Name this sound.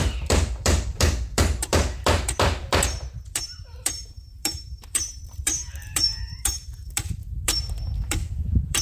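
hammering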